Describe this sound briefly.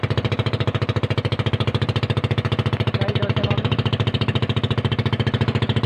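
Small motorboat engine running steadily at speed, one constant pitch with no change in engine speed.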